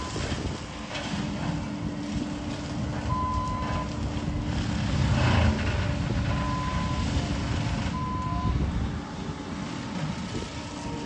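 Bobcat compact track loader running with its brush cutter attachment spinning, engine steady under load. Its backup alarm beeps briefly three times, about 3.5, 6.5 and 8.5 seconds in, as it reverses, and brush crunches under the cutter about 5.5 seconds in.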